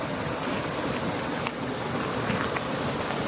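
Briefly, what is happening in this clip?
Steady rain falling, an even hiss with scattered sharp ticks, growing slightly louder.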